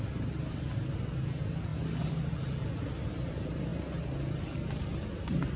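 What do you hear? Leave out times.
Steady low rumble of outdoor background noise, with faint high ticks now and then.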